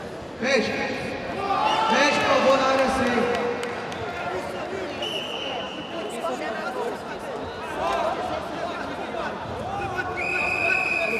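Untranscribed voices calling out in a large sports hall, loudest about a half to three and a half seconds in. Two brief, steady high-pitched tones sound over them, one about four and a half seconds in and one near the end.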